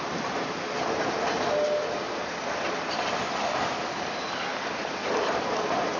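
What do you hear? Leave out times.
Manchester Metrolink trams running on street track: steady wheel-on-rail noise with scattered sharp clicks, over city street noise.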